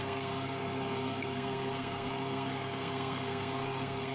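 Steady electrical hum, several evenly spaced tones held without change, with a faint hiss over it.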